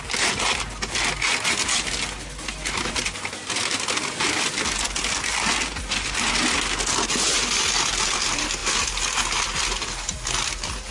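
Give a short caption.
Pink butcher paper crinkling and rustling in irregular bursts as it is folded and pressed tightly around smoked meat.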